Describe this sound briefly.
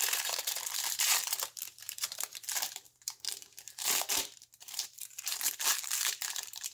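A few clicks and knocks as a metal baseball card tin is handled and opened.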